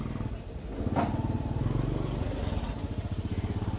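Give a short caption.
Whiteboard duster rubbing back and forth across a whiteboard, wiping it clean.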